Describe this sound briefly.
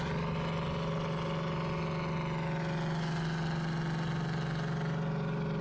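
Straight-piped Detroit Diesel 12V71 two-stroke V12 in a loaded 1975 Peterbilt, running hard through dual 6-inch straight stacks, heard from inside a car alongside.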